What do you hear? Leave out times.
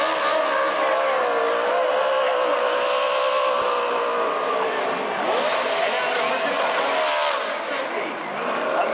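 NASCAR Cup car's V8 engine held at high revs during a burnout, its pitch wavering up and down as the throttle is worked, over the hiss and squeal of the spinning rear tyres.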